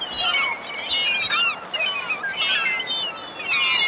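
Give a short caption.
A large flock of gulls calling.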